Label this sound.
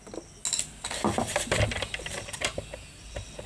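plastic parts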